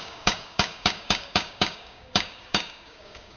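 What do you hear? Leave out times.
An airsoft pistol fired about a dozen times in quick, uneven succession, each shot a sharp crack.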